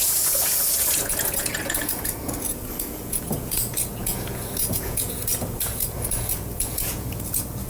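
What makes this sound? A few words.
peeler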